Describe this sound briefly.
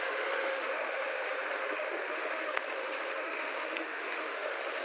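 Diesel tractor engine running under load as the tractor churns through deep mud.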